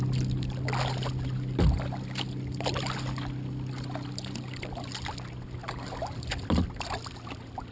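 Kayak on the water: light splashing and dripping of water around the hull, with two sharp knocks, one about two seconds in and one near the end. Under it a steady low hum slowly fades.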